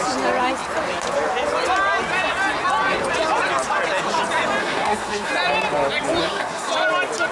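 Indistinct overlapping voices of players and people at the side of a hockey pitch calling out during play. A few sharp clacks cut through, typical of hockey sticks striking the ball.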